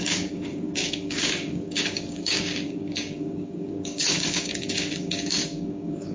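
Small plastic beads clicking and rattling against a clear plastic bead-kit case as it is handled, in a string of light, irregular clicks with a louder one near the end.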